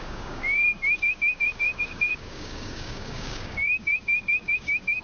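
A person whistling to call a dog: a rising note followed by a quick run of short repeated chirps, about five a second, given twice.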